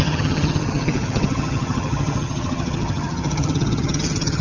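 A vehicle engine idling, with a steady rapid low pulse.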